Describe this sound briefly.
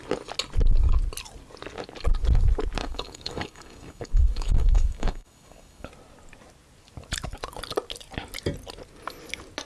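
Close-miked biting and chewing of dry white mineral chunks.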